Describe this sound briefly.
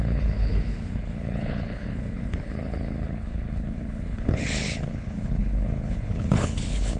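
A British Shorthair cat purring steadily, a low, fast rumble.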